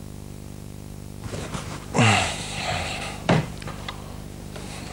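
A steady low electrical hum. From about one and a half seconds in it gives way to a jumble of knocks and rustles, with a falling swoop about two seconds in and one sharp knock about three and a half seconds in.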